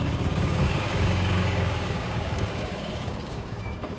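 Golf cart running as it drives along, a low steady hum that grows louder over the first second or so and then slowly fades.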